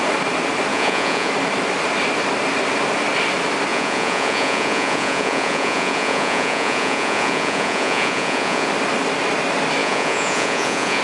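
Moscow Metro 81-760/761 'Oka' subway train running at speed through a tunnel, heard from inside the car: a steady rush and rumble of wheels on rail with a thin, constant high whine and a few faint clicks.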